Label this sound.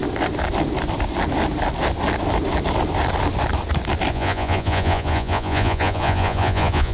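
hook sharpener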